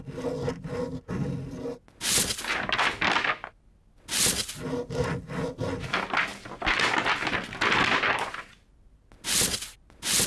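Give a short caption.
Pen scratching and scribbling across paper in a run of quick, uneven strokes, broken by short pauses.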